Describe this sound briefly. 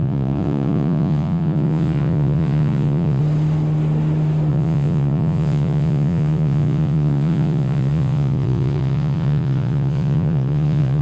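Yamaha WaveRunner jet ski engine running at a steady cruising speed, with spray and water hiss off the hull.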